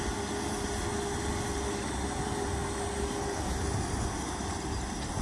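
Kubota M6040SU tractor's diesel engine running steadily while it works through the mud of a flooded rice paddy.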